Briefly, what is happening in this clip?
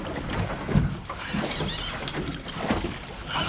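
Small boat rocking at sea, with water slapping irregularly against the hull in low thumps and wind buffeting the microphone.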